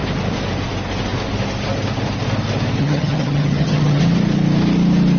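Corded electric hair clippers buzzing steadily as they cut hair up the side of a head, with a hissy rasp. A low hum swells louder over the last couple of seconds.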